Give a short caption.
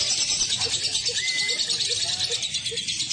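Lovebirds chattering in a fast, unbroken run of shrill, high notes.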